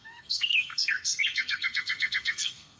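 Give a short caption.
A songbird singing.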